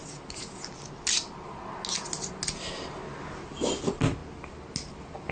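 Light clicks and short scrapes of a stainless steel pen being handled and turned in the fingers, with one sharper click about four seconds in.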